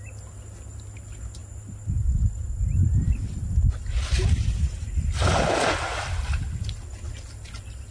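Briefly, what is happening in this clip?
Water sloshing and splashing.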